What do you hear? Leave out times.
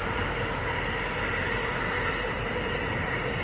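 Coal train of loaded open freight wagons running past on the rails.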